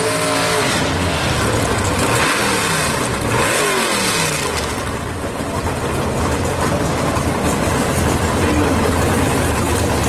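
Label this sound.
car engine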